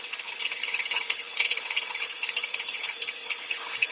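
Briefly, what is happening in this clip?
A tap being turned by hand in a T-handle tap wrench, cutting a thread in an aluminium plate.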